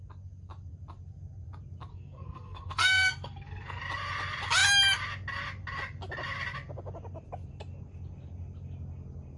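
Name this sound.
rooster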